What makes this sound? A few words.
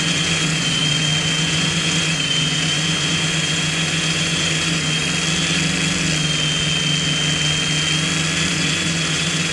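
quadcopter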